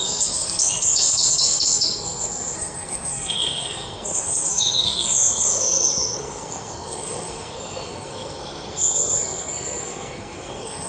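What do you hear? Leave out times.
Several birds chirping and singing, with bursts of fast trills, over a faint outdoor background noise.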